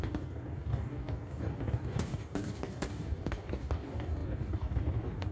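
Aerial fireworks display: many sharp bangs and crackles of bursting shells in quick succession over a continuous low rumble.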